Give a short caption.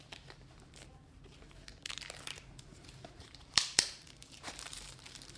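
Plastic wrapping crinkling and tearing as it is pulled off a new putter head, with several sharp crackles among quieter rustling.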